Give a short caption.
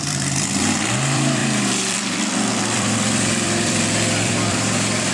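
Red Baron monster truck's engine revving hard, over and over, its pitch rising and falling as the truck spins through the dirt.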